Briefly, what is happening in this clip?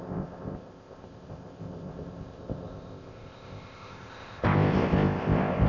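Thunderstorm with rain.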